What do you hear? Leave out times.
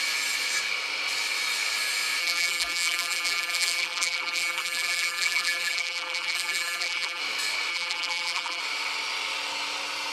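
Small handheld power tool running steadily as it grinds a small part held in the hands.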